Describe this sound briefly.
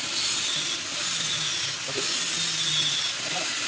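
Steady hiss, with a few faint metallic clicks of a socket and bar on the crankshaft bearing cap bolts of a bus engine block.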